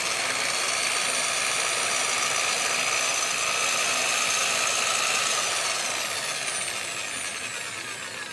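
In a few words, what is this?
car polisher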